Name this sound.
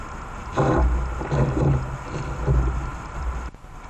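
deer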